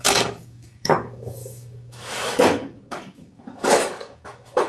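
Craft tools being picked up and set down on a tabletop: a string of clacks and knocks with rummaging in between, the sharpest knock about two and a half seconds in. Among them a wooden-handled awl is laid down on the table.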